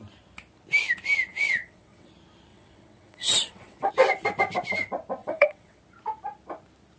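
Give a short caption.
Repeated breathy whistling, short notes in quick twos and threes and a couple of longer held notes, as if calling to a bird.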